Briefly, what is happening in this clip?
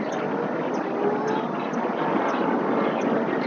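Outdoor ambience: a steady distant engine rumble that slowly grows a little louder.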